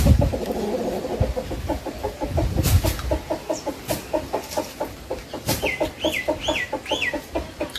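A hen clucking in a fast, even run of short clucks, about four a second. Near the end there are three short high chirps from a bird, and a couple of low thuds come at the start and about three seconds in.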